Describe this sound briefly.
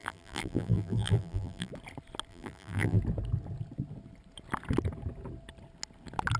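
Muffled underwater sound from a camera in a waterproof housing just below the surface: water churning and sloshing with scattered sharp clicks and knocks.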